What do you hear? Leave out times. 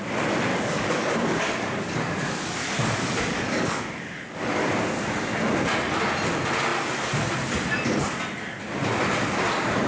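Mineral water bottling line running.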